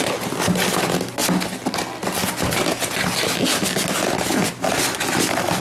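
Cardboard shipping box being handled and turned over on a table: a run of irregular knocks, taps and scrapes of cardboard against hands and tabletop.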